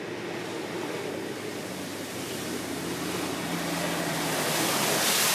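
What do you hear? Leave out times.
An off-road 4x4 driving up a muddy track and past close by, engine running and tyres churning through mud and water.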